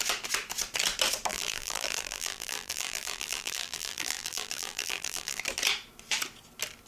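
A tarot deck being shuffled by hand: a rapid run of card flicks and slaps that stops suddenly about five and a half seconds in, followed by a few faint clicks.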